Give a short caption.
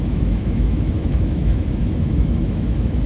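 Airbus A319 cabin noise on approach: a steady low rumble of the jet engines and airflow over the fuselage, heard from a window seat beside the wing.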